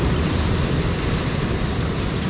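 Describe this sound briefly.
Wind buffeting the microphone over surf washing against a rocky shore.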